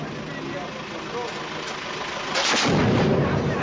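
Truck-mounted twin-barrel 23 mm cannon (ZU-23-2) firing one short burst about two and a half seconds in, its echo rolling away afterwards.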